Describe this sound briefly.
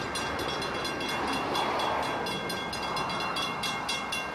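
NZR DA class diesel-electric locomotive, with its two-stroke EMD engine, running as it approaches hauling a passenger train.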